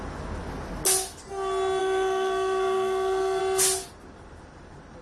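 Vande Bharat Express horn sounding one steady chord-like blast of about two and a half seconds, heard from inside the driver's cab. The train's running noise comes before it, and there is a sharp click where the horn starts and where it stops.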